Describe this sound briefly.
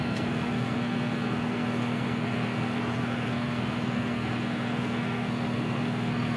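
Steady diesel engine hum from a SANY crawler excavator loading a dump truck, with the truck's engine running as it stands. The pitch holds even, with no rise or fall.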